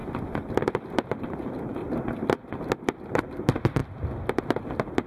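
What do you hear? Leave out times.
Aerial fireworks shells bursting one after another in a large display: a dense, continuous run of sharp cracks and pops over a steady low rumble.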